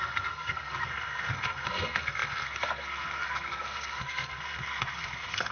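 Remora hybrid battery-powered rotating hull-cleaning brush running underwater against a fouled boat hull: a steady whirring scrub with gurgling water and scattered sharp clicks.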